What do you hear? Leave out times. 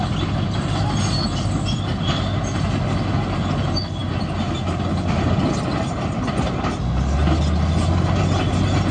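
Crawler bulldozer working: its diesel engine runs under load, its pitch dropping and picking back up several times, while the steel tracks clank and squeal.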